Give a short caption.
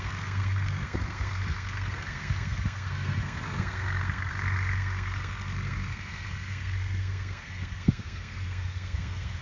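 B.A. Eagle light monoplane's engine running at a steady low idle as the aircraft taxis away, growing slowly fainter.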